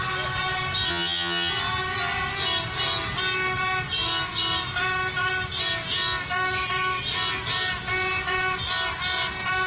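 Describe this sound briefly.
A dense mass of motorbike horns and handheld plastic trumpets honking together over the rumble of many idling motorbike engines.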